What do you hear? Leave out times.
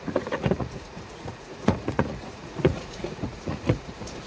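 Hard plastic clicks, knocks and rattles of a Jeep Commander's glove box bin being handled and worked free of the dashboard. The sharp taps come at irregular times, in clusters, over a steady hiss.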